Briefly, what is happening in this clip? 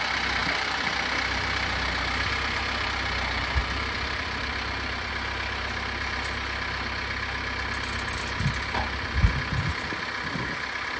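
Compact farm tractor's engine running steadily while its forks hold a pallet of solar panels up at roof height, with a few short knocks and clunks.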